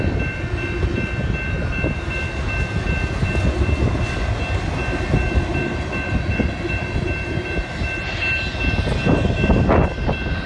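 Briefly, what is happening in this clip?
Union Pacific double-stack container train rolling slowly through a grade crossing, its cars rumbling and clattering over the rails, while the crossing's warning bell rings steadily.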